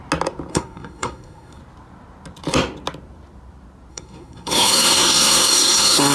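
Dewalt 12V Xtreme cordless screwdriver running for about a second and a half as it drives a small screw into plywood, then turning into a louder rapid rattle near the end as its clutch, on setting four, slips. A few light clicks and a sharper knock of handling come first.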